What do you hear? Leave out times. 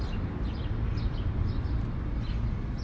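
Birds chirping.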